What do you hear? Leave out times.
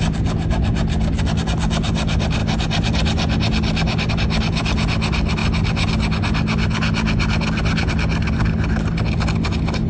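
A bottle-opener-shaped scratcher tool scraping the coating off a scratch-off lottery ticket's winning-numbers panel in rapid, even back-and-forth strokes.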